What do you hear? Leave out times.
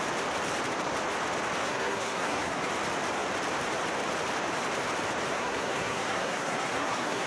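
Steady rushing wind noise on the microphone of a camera mounted on a moving motorcycle, with no distinct engine note standing out.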